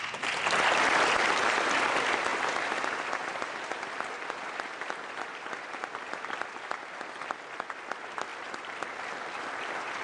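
Audience applauding, a dense patter of many hands clapping. It starts suddenly about half a second in, is loudest at first, eases slightly and stops sharply near the end.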